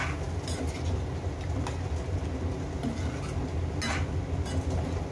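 A steel spoon stirring soaked kidney beans into thick masala gravy in a stainless steel pan, with wet scraping and a few clinks against the pan; the loudest clink comes about three and a half seconds in. A steady low hum runs underneath.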